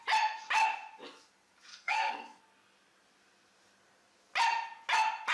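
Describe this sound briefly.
A puppy barking at a lemon in short, sharp barks.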